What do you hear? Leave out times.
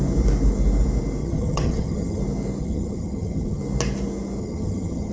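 A metal fork clicks against the rim of a metal springform pan while raking ridges into a whipped-cream topping.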